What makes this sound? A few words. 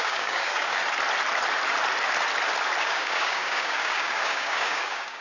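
applause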